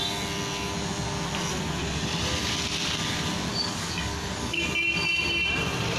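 Electric hair clipper running steadily with a low hum during a close army-style haircut, with two brief high-pitched tones, one at the start and one about four and a half seconds in.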